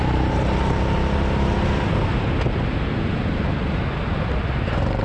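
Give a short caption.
Go-kart engine heard from the driver's seat at racing speed. Its revs climb steadily along each straight and fall away into the corners, three climbs in all, over a constant rush of road and wind noise.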